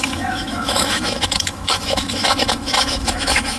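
Gerber Pack Hatchet's blade shaving a thin stick of dry wood into kindling: a run of short, uneven scraping, crackling cuts, two or three a second, some sharper than others.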